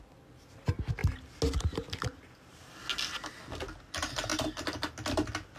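Typing on a computer keyboard: a few scattered key clicks in the first two seconds, then rapid, continuous typing from about four seconds in.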